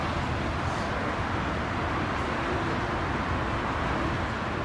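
Jet engines of a twin-engine widebody airliner running loud and steady as it rolls out just after touchdown, a deep rumble with a rushing hiss; the level eases a little near the end.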